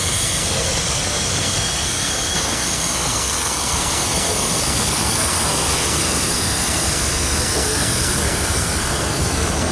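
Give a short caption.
Freight train gondola cars rolling past in a reverse shove move: a steady rumble of steel wheels on rail.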